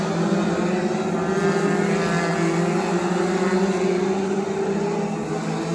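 A pack of BriSCA F2 stock cars racing, several engines running at once in a steady, loud drone.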